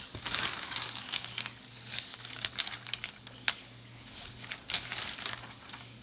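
Shower curtain rustling and crinkling as it is pushed aside, with scattered sharp crackles, over a low steady hum.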